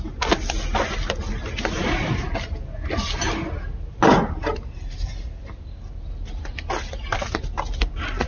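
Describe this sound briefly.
Scattered light clicks and knocks.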